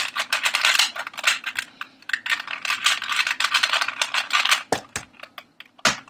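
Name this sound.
Rubik's cube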